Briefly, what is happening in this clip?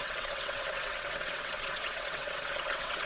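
Steady, even hiss of rain.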